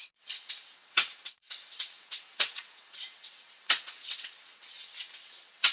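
Four faint, sharp knocks, each a second and a half to two seconds apart, over a faint steady high hiss.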